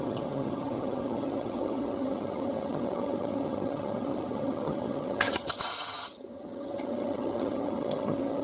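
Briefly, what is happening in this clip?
A small disc sander grinds the dented fender body line down to bare metal in a run of bursts, its whine rising and falling with each pass.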